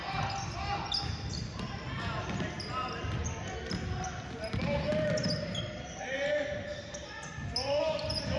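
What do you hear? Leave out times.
Basketball game in a gymnasium: the ball bouncing on the hardwood court again and again amid the shouts of players and spectators, all echoing in the large hall.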